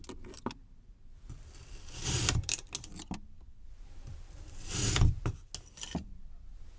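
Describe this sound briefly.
Knife blade cutting through packed kinetic sand in a glass container, a gritty crunching hiss with each slice.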